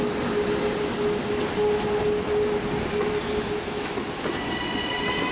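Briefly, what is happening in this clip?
LIRR M7 electric multiple-unit commuter train rolling past over steady rail rumble, its wheels squealing on the rails several times in rising, wavering tones. A steady hum runs under it.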